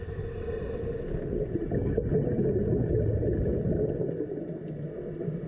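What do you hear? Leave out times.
A scuba diver's breathing heard underwater through the camera housing.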